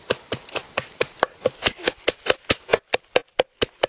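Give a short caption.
Food being chopped with a hand tool.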